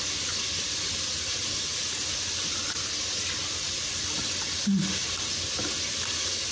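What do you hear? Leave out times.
Steady sizzle of chicken frying in hot oil, with a few faint clicks.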